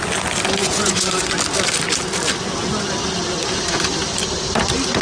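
Honeybees buzzing around an open hive: a steady low hum. Two sharp knocks stand out near the end.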